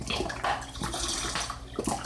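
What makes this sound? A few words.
pouring liquid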